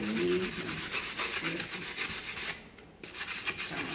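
Fine sanding sponge rubbed in quick back-and-forth strokes over the edges of a chalk-painted cigar box, wearing the paint through at the corners to distress it. The strokes pause briefly about three seconds in, then resume more lightly.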